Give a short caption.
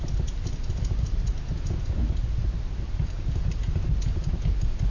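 Light, irregular clicks and taps of small metal parts as an airsoft gearbox shell is handled and fitted back together by hand, ahead of screwing it shut.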